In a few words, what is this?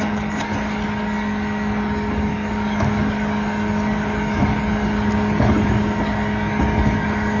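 garbage truck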